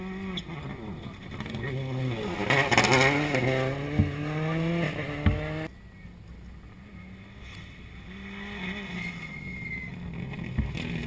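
Two rally cars on a tarmac special stage approach and pass at speed, their engines revving hard and rising in pitch through gear changes, with a few sharp cracks. The first pass cuts off abruptly about five and a half seconds in, and the second car grows loud near the end.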